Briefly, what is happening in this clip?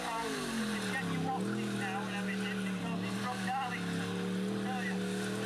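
Yamaha R1 sportbike engine held at high revs through a rear-tyre burnout, the revs sagging and climbing back several times, with the spinning rear tyre squealing on the tarmac.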